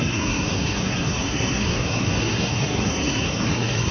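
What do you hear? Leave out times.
Night insects chorusing outdoors: a steady, unbroken high trilling in several bands over a low background hum.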